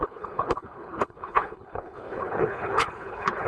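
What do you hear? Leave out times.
Stream water heard through a submerged camera.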